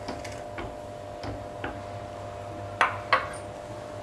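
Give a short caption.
Steel ladle clinking against a stainless steel cooking pot while a watery rice-and-chickpea mixture is stirred.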